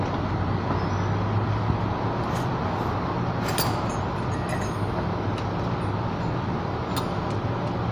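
Metal hand tools clinking a few times, the sharpest about three and a half seconds in, over a steady low hum.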